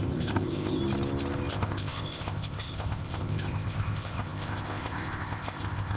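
Hooves of a pair of Belgian draft horses clip-clopping on asphalt at a walk, with harness chains jingling, over a steady low hum of road traffic that fades about halfway through.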